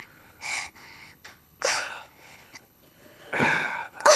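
Several loud, breathy gasp-like bursts of breath, then near the end two short high-pitched squeals from a toddler, each falling in pitch.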